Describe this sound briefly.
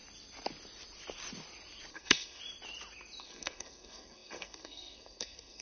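Footsteps crunching through dry leaf litter and twigs on a forest floor, with irregular sharp cracks.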